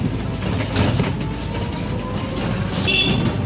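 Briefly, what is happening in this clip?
Ride noise inside an open-sided passenger rickshaw: a steady low rumble, with the metal frame rattling and knocking as it rolls along the street.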